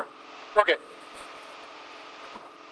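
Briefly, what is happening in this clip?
Steady drone of a single-engine propeller plane's engine in a climb, heard through the headset intercom. Bursts of speech sit on top of it, including a radio transmission that starts and stops sharply.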